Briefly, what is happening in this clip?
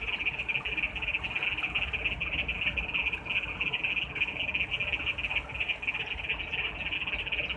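A dense chorus of frogs calling, a steady high-pitched trilling din made of rapid pulses, with a low rushing noise underneath.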